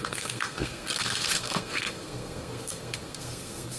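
Paper and sticker sheets handled by hand: a cluster of short crinkling, scratchy rustles over the first two seconds, then a couple of light ticks about three seconds in.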